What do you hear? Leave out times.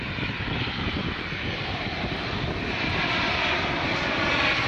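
Twin-engine amphibious water bomber flying low overhead.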